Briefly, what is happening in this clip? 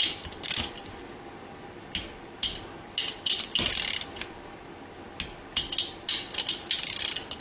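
Ratchet wrench clicking in short, separate bursts while snugging the three 6 mm bolts of a motorcycle cam chain tensioner.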